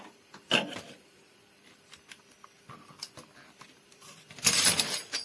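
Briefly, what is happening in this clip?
Irregular clicks, taps and knocks from a circuit board and tools being handled on an amplifier's metal heatsink.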